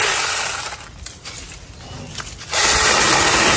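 Tomyvic 6-inch cordless mini chainsaw, a 21 V battery saw, cutting through tree branches. The saw runs at the start and winds down about half a second in. It starts again sharply about two and a half seconds in for the next cut.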